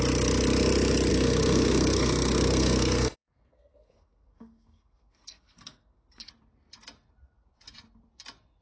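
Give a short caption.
The single-cylinder four-stroke GX200-clone engine of a longtail surface-drive boat motor runs steadily at speed under load.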